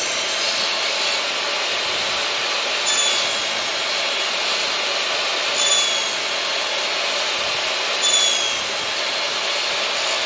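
Table saw running steadily while a board held in a finger-joint jig on a crosscut sled is cut, with four brief high squeals a few seconds apart.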